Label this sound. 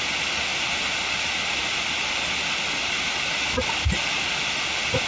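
microphone hiss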